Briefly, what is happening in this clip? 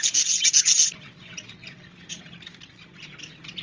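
Flock of domestic pigeons feeding on scattered grain: a dense, scratchy clatter of rapid pecking and shuffling with bird calls.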